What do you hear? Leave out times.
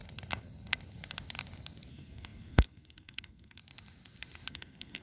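Small campfire crackling.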